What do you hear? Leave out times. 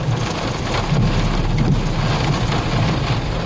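Rain falling steadily on the roof of a car, heard from inside the cabin, with a few irregular low thumps.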